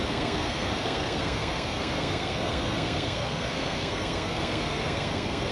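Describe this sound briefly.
Steady, unbroken rush of falling water from a tall waterfall.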